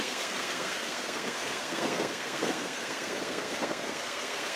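Wind buffeting the microphone on the open deck of a moving passenger boat, with water rushing along the hull, a steady noise. A faint steady tone comes in near the end.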